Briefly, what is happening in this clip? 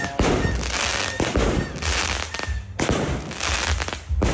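A 25-shot firework cake firing.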